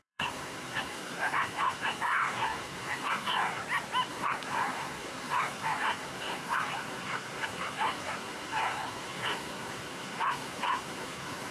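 A dog whining and yipping in short, high-pitched cries. The cries come in a quick run for a few seconds, then at wider gaps.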